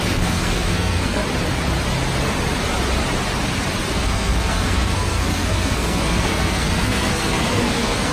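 Steady rushing background noise, even across high and low pitches, with a low hum underneath and no distinct events.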